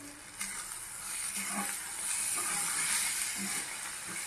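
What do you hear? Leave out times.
Thick broad bean curry sizzling in a metal pot while a spoon stirs it, scraping the pot and knocking against its sides with a few sharp clinks.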